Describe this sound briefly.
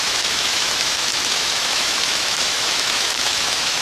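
Steady rain falling on forest leaves: an even hiss scattered with the small taps of single drops.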